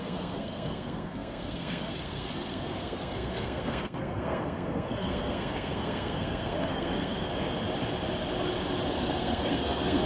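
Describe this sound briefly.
Bombardier Flexity tram running past close by on curved track, growing louder as it nears and staying loud while it passes, with a high wheel squeal that comes and goes.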